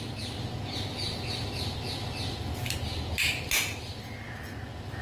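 Two sharp metallic clacks, about half a second apart a little past three seconds in, from a steel hand-press lemon squeezer being worked over a steel bowl while a lime is pressed. Birds chirp faintly in the background.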